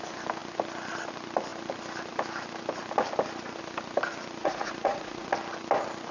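Dry-erase marker writing on a whiteboard: an irregular string of faint taps and short squeaks as the letters are drawn, the sharpest tap about five and a half seconds in.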